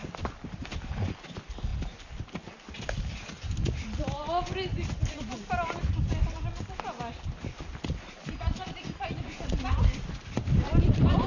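Horses walking on a dirt forest track, their hooves clip-clopping in an uneven patter, with indistinct voices talking partway through and near the end.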